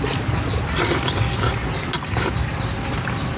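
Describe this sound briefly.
Birds chirping repeatedly in quick short calls.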